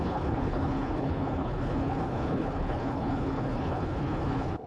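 Fighter jet cockpit noise in flight: loud, steady engine and airflow noise with a steady low hum, cutting off abruptly near the end.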